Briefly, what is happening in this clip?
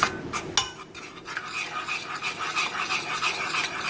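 A spatula stirring and scraping apricot jam and water around a saucepan.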